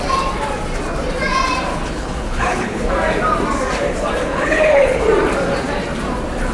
Berlin, Kreuzberg, former Berlin Wall area, poeple passing-by under bridge, 25y of German Unity celebrations.
(Sony PCM D50, DPA4060)